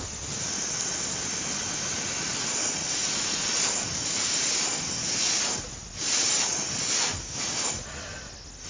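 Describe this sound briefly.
Air blown through a straw onto wet acrylic pour paint.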